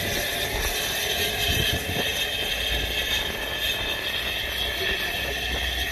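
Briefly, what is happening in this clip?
Narrow-gauge 2-6-2T steam locomotive Lyd rolling slowly past, its coupling rods and valve gear clanking and rattling over the rails.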